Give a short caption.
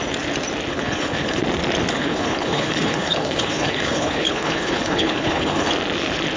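A bicycle being ridden.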